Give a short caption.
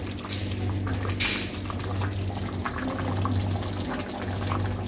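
Pot of biryani rice and mutton in its cooking liquid simmering and bubbling over a steady low hum.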